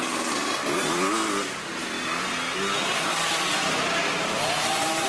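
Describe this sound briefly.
Small youth dirt bike engines revving, their pitch climbing and dropping again and again with the throttle.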